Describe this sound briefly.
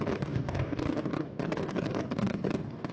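Aerial fireworks shells bursting.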